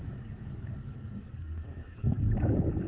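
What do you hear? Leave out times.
Scuba diver breathing through a regulator, heard underwater.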